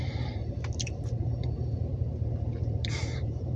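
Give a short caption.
Steady low engine hum heard inside a pickup truck's cab, with scattered light clicks and brief rustles.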